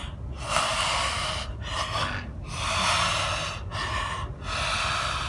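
A woman taking exaggerated, noisy deep breaths through a wide-open mouth, gulping in the sea air: three long, rushing breaths with shorter ones between them.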